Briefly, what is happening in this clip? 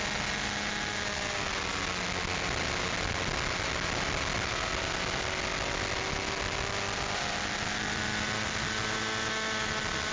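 Formula F1600 race car engine at racing speed, heard onboard.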